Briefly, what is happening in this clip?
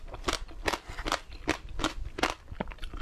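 Close-miked chewing of frozen passion fruit pulp: dense, rapid crackling crunches of frozen pulp and seeds, one crunch hard on the next.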